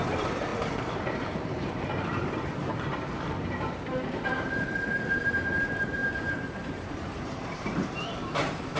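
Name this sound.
steam whistle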